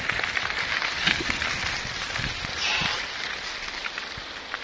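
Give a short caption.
Mountain bike rolling over a loose gravel and dirt track.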